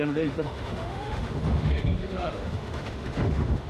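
Wind rumbling on the microphone over water washing along a small boat's hull as it moves across the lake, with a strong gust about three and a half seconds in.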